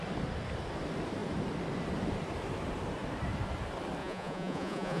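Ocean surf washing onto a sandy beach, a steady rushing noise, with wind buffeting the microphone.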